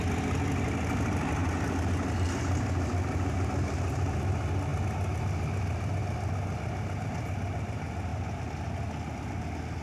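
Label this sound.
diesel locomotive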